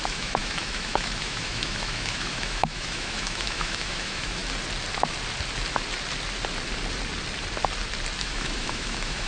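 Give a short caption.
Steady rain falling through the woods, with scattered sharp ticks of single drops landing close by.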